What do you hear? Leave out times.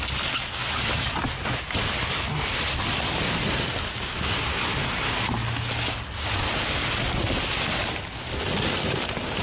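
Plastic trash bags, cardboard and paper rustling and crinkling as they are rummaged through by hand in a dumpster, with a steady low hum underneath.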